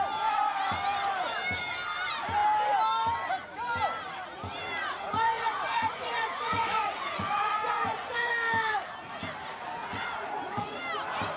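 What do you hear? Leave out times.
A crowd of spectators shouting and cheering, many voices overlapping.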